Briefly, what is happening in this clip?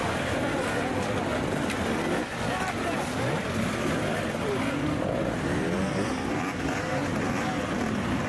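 Several enduro dirt bike engines revving, their pitch rising and falling with the throttle as the bikes pick through a rock section.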